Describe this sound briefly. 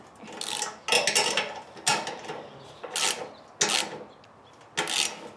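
A socket ratchet clicking in quick back-and-forth strokes as it snugs up the 12 mm clamp bolts of a generator's wheel-kit handlebar. The clicking comes in runs with short pauses between them.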